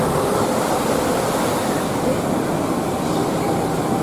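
Steady rushing of a waterfall, with faint crowd chatter underneath.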